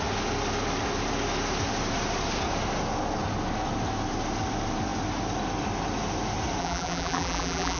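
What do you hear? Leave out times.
Tractor-powered paddy thresher running at a steady speed: a constant mechanical whir with a steady hum and an engine drone underneath, as it threshes rice.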